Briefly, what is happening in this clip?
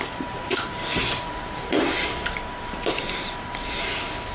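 A person's breathing and nasal snorts: several hissy breaths.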